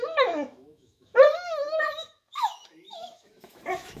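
A dog barking in long, wavering, drawn-out calls, two of them in the first two seconds, then shorter barks, with low thumps near the end as it runs off.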